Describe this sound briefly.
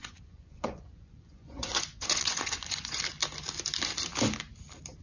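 Wrapper of a 1990 Fleer baseball card pack being torn open and crinkled.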